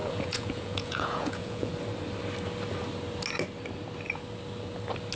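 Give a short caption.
Metal spoon clicking and scraping against a glass dessert bowl as dessert is scooped out, in scattered sharp ticks over a steady faint hum.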